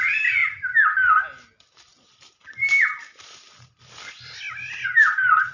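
Black-naped oriole calls: loud down-slurred calls in three bouts, one at the start, a short one near the middle and a longer one near the end.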